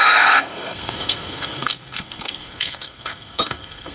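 An end mill being ground in a rest against a bench grinder wheel, a steady grinding hiss that cuts off abruptly about half a second in. Then scattered light metallic clinks of small steel parts (screws, Allen keys, a steel block) being handled.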